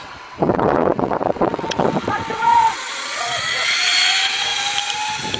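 Zip-line trolley pulleys running along the steel cable as a rider goes down. The whirring hiss builds to a peak around three and a half seconds in and then fades, and just before it comes a short burst of shouting.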